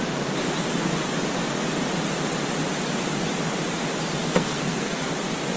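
Steady outdoor background hiss on a small action-camera microphone, with two faint clicks, one just after the start and one about four seconds in.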